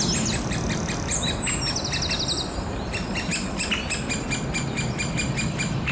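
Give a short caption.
Great spotted woodpecker nestlings begging at the nest hole.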